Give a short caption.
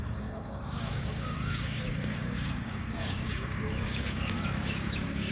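Field insects trilling in one continuous high-pitched drone.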